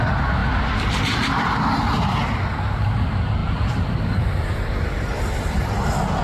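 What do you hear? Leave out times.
Jet airliner engines running.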